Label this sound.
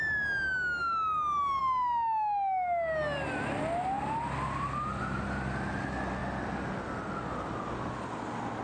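siren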